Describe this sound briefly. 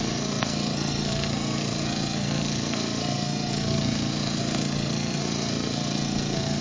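Small electric air pump running steadily, inflating a thin plastic-film balloon.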